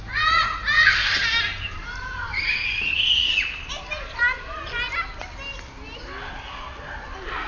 Elsenstr., Treptow, Berlin - residential area, ambience
ambience around house near Elsenstr.
Sonic exploration of areas affected by the planned federal motorway A100, Berlin.
(SD702, Audio Technica BP4025)